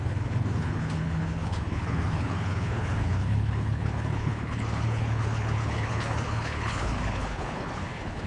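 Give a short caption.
A motor vehicle's engine running close by.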